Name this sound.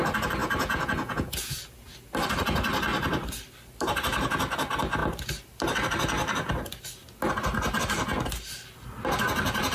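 scratch-off ticket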